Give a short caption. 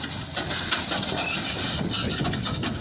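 The raised dump box of a tipper semi-trailer toppling over sideways.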